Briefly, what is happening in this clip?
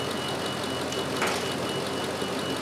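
Pickup truck engine idling steadily.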